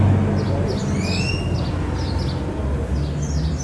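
Birds chirping repeatedly, with a couple of rising whistled calls about a second in, over a steady low background rumble.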